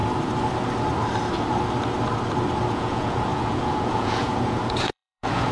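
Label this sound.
hum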